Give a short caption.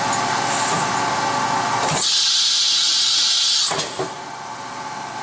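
Topper TMV-400 CNC drilling and tapping center running: a steady machine whine made of several held tones.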